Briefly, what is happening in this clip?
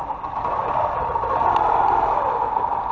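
Mondial MH Drift motorcycle engine running at low speed and idling.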